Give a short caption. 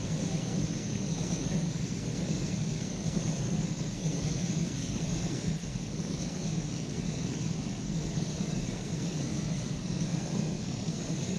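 Long freight train of container-carrying flat wagons rolling past at close range: steel wheels on the rails making a loud, steady rumble that doesn't let up.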